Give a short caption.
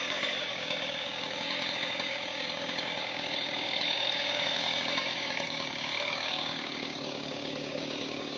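Gas-powered cut-off saw with an abrasive disc cutting through a rusty steel I-beam at full throttle.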